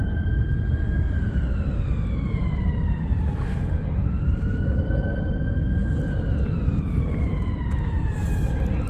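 Emergency-vehicle siren wailing, its pitch rising and then slowly falling about every four seconds, over a steady low rumble. One sharp click near the end.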